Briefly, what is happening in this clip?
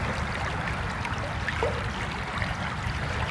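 Shallow stream water running steadily, an even rush and trickle, with a low rumble underneath and faint short high sounds scattered over it.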